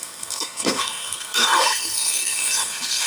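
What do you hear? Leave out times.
Steel spoon stirring rice and chopped vegetables in a steel pot, with repeated scraping and clinking strokes against the pot.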